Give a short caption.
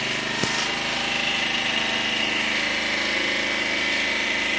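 Steady drone of an unseen engine running at constant speed.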